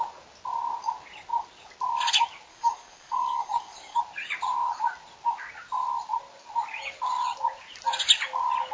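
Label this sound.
bird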